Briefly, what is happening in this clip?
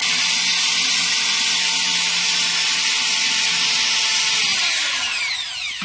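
Handheld electric drill spinning up and running steadily as it bores into a thin wooden arrow shaft.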